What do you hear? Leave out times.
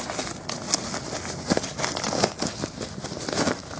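Crinkling and rustling of the clear plastic wrap around a baseball and its velvet drawstring bag as they are handled, in a run of uneven crinkles.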